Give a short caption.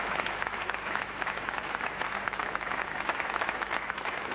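Audience applauding: dense, steady clapping that keeps up at an even level.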